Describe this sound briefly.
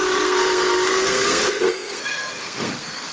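Steam whistle of Pere Marquette 1225, a 2-8-4 Berkshire locomotive, blowing loud blasts: the tail of one blast, a short one.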